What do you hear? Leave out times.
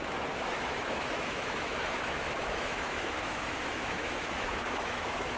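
Steady rush of moving water.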